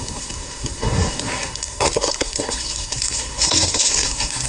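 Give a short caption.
Newly lit fire of wood shavings and kindling burning in a grate.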